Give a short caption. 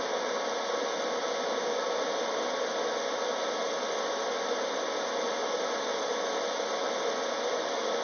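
DC TIG arc from a Jasic TIG 200P AC/DC PFC welding 1.5 mm stainless sheet at 48 amps.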